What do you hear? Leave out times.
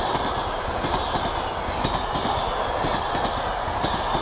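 A ChS2T six-axle DC electric locomotive passes with a passenger train.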